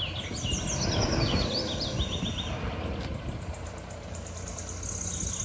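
Tanker truck's engine running with a low, steady rumble, while birds chirp over it with quick falling notes and, near the end, a fast high trill.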